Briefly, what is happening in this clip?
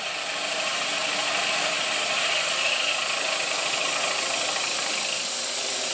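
Vertical milling machine running.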